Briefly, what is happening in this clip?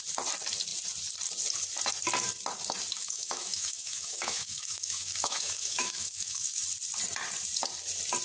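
Cashews and raisins sizzling in hot ghee in a nonstick kadai, with a steady frying hiss. A wooden spatula stirs them, scraping and knocking on the pan many times.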